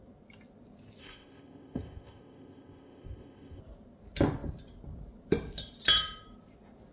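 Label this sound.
knife chopping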